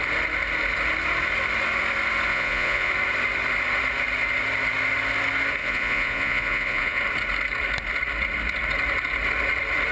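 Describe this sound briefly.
Race car engine at racing speed, heard from inside the cockpit, its revs rising and falling again and again as it laps, under a steady loud rush of noise.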